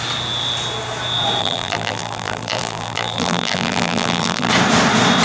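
Steady mechanical hum with a few sharp clicks and knocks, turning into a louder, busier machine noise about three and a half seconds in.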